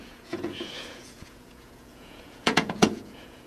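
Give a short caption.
Handling clicks and knocks in a small enclosed space.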